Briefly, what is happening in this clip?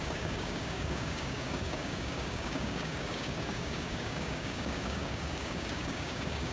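Steady rain falling.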